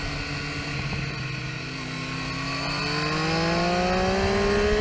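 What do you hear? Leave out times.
Triumph Street Triple R's three-cylinder engine at speed on track, heard onboard over wind noise. The engine note sags off the throttle through a corner.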